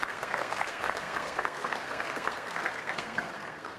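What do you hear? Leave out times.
Audience applauding.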